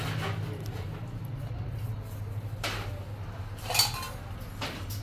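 Four sharp knocks and clinks over a steady low hum. The clink about four seconds in rings briefly.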